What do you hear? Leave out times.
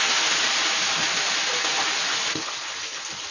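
Steamed chicken pieces going into hot cooking oil.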